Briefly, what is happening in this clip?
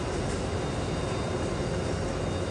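Olive mill's olive-washing and conveying machinery running: a loud, continuous mechanical din with a constant hum.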